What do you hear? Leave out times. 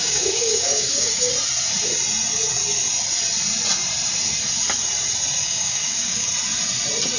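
Gauge hoses clicking and knocking as they are handled at an air conditioner outdoor unit's service valves.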